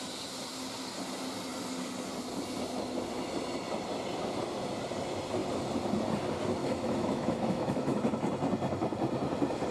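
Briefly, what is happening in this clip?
Freight train of container flatcars hauled by an EF65 electric locomotive passing close by.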